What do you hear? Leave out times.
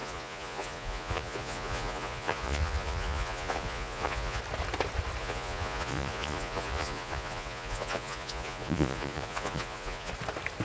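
Steady rain falling on a plastic sheet stretched over a canvas tent, with many individual drops ticking sharply.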